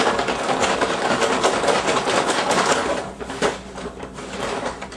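A double paper bag holding seasoned flour and catfish fillets being shaken hard to coat the fish: a fast, even crinkling rattle of paper that eases to softer, scattered rustling about three seconds in.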